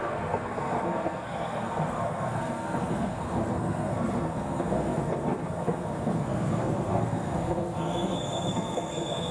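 Loud, dense wash of live rock concert sound in a large arena, the band and crowd blurred together into a distorted roar. A high steady tone, like feedback or a whistle, sounds for about the last two seconds.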